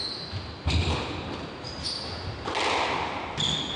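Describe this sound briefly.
A squash rally.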